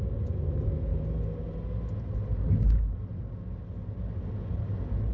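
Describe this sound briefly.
Car cabin noise while driving slowly up a narrow mountain road: a steady low rumble of engine and tyres, with scattered short knocks and bumps.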